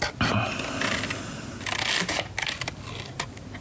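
Small Tim Holtz craft scissors cutting paper: a few faint snips, a couple near the start and several close together from about two seconds in.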